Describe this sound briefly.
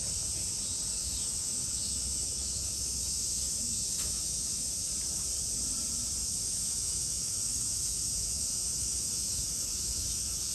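Steady, high-pitched insect chorus droning outdoors.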